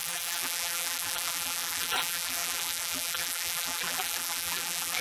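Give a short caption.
Pork belly, okra and onion in sauce sizzling steadily in a frying pan.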